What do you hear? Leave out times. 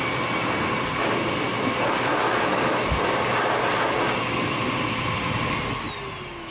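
Pet grooming blower blowing air through an Angora rabbit's wool, running steadily with a whine.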